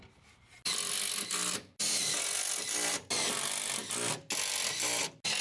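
Cordless drill running in repeated bursts of about a second each, with brief stops between, working a bit into the aluminium frame of a boat's storage-compartment lid. It starts about half a second in.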